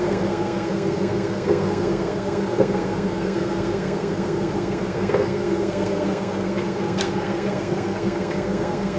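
Steady low hum of room tone with a few faint, soft clicks scattered through it.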